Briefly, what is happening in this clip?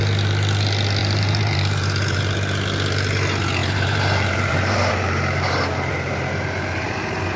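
Diesel farm tractor engines running.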